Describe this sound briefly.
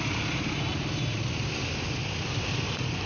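Steady noise of dense street traffic, mostly small motor scooter and motorbike engines running around the listener in slow, crowded traffic.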